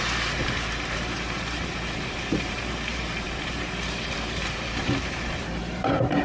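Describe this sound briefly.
Chicken and onions sizzling in a nonstick frying pan, with a spoon stirring and knocking lightly against the pan.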